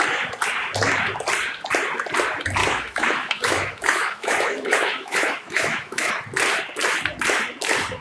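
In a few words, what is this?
applause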